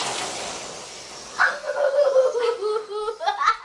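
Air rushing out of long balloons released as balloon rockets along strings: a loud hiss that starts suddenly and fades over about a second and a half. Children's excited voices and laughter follow.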